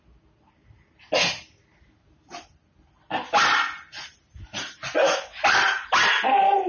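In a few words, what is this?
dog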